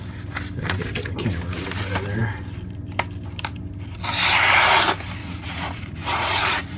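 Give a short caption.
Ganzo G7531-CF folding knife slicing through a sheet of printer paper.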